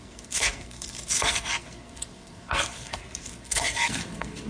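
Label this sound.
knife chopping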